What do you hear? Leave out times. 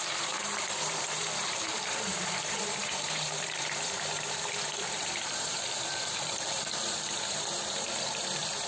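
Masala-coated catla fish shallow-frying in hot coconut oil in a pan.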